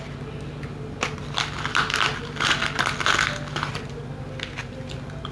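Plastic candy wrapper crinkling as it is handled, in a quick run of crackles between about one and three and a half seconds in.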